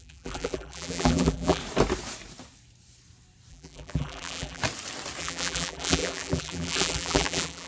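Handling noise from unpacking a clear plastic headlight: its foam and plastic wrapping rustles and crinkles against the cardboard box, with small knocks of the plastic housing. It comes in two spells with a short lull about a third of the way in.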